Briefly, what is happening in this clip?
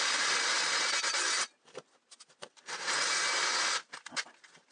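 Cordless drill running in bursts, its oiled bit cutting through a steel wheel to enlarge a lug-nut hole.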